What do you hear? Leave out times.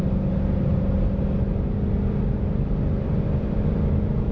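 A 2016 Ford Mustang GT's 5.0-litre V8 pulling at full throttle in a high gear, heard from inside the cabin.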